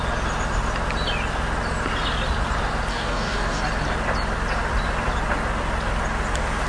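Narrowboat engine idling as a faint, steady low hum, with birds chirping now and then.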